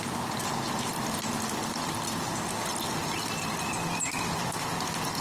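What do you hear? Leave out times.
Steady rain with water dripping and pattering, and birds calling over it.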